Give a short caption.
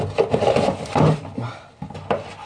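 Kitchenware being handled: a run of knocks and scrapes.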